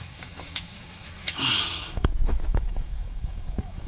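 Cattle close to the microphone: a cow's short snort about one and a half seconds in, with scattered knocks and clicks. A loud low rumble sets in about halfway through and stays.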